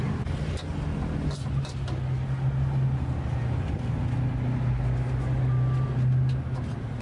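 A motor vehicle's engine running steadily close by, an even low hum that stops near the end, over street traffic noise, with a few sharp clicks in the first two seconds.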